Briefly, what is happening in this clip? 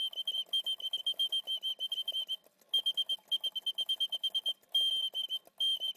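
Singing-bird automaton of an 18th-century Pierre Jaquet-Droz enamelled snuffbox.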